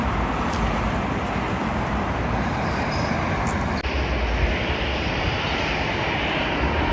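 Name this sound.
airplane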